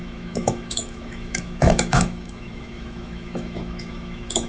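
Keystrokes on a computer keyboard: a few scattered light taps, with two louder key strikes about two seconds in.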